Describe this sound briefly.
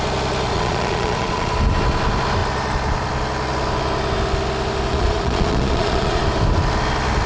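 Cummins ISC 8.3-litre turbo diesel inline-six running at a steady idle, heard close at the bus's open rear engine compartment.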